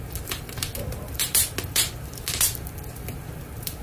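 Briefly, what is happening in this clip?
Wood fire crackling in a fireplace.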